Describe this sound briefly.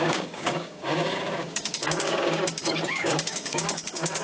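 Rapid clicking, tapping and clatter of steel scaffold tubes and wooden planks being handled and knocked into place while setting up formwork for a concrete floor. Voices come through at times.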